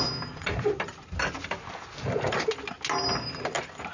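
Metal-on-metal clinks from hand work on a car's rear axle and suspension: two sharp clinks with a brief ring, about three seconds apart, among lighter knocks and scraping.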